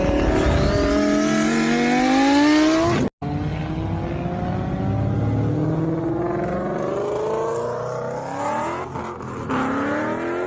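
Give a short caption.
Small electric RC car's motor and gears whining, the pitch sweeping up and falling back again and again as the throttle is worked.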